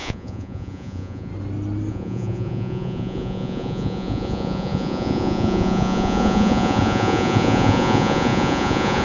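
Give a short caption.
Turbocharged Toyota 2JZ-GE straight-six in a Lexus IS300 pulling on a chassis dyno, heard from inside the cabin. The revs climb in steps with a high whine rising above the engine.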